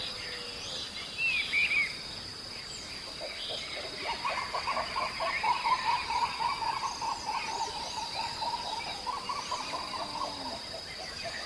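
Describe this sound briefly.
Dusk chorus of insects: a steady high-pitched trilling, mixed with many short bird chirps.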